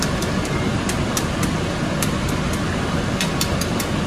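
Hard-boiled eggs being knocked together to crack their shells for easy peeling: an irregular run of short, sharp clicks of shell on shell, several a second. A steady low rumble runs underneath.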